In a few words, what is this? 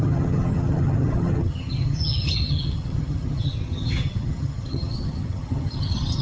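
bird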